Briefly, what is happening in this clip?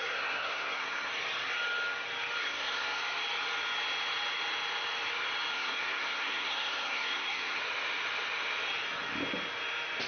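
Tymo hot-air blow-dry brush running steadily: a loud rush of air with a constant high motor whine, with the bristles working through the hair.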